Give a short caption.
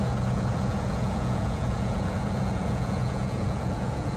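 1978 Cadillac Coupe DeVille's V8 engine idling steadily.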